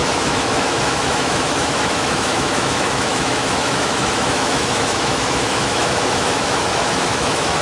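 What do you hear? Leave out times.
Rock-crushing plant running: a steady, even roar of crushers and conveyor belts carrying broken stone.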